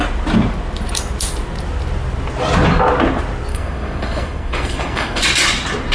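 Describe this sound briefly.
Metal hand tools, a torque wrench and sockets, clinking and clattering as they are handled at a workbench.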